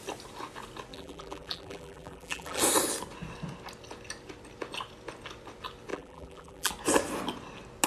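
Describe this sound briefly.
Close-miked eating of saucy octopus tentacles.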